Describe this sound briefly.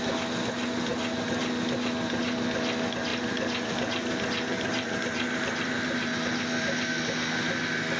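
Old heavy diesel engine running steadily and driving a belt-driven flour mill grinder, a continuous machine drone with a steady hum.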